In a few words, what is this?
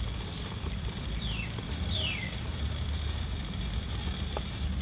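chopping knife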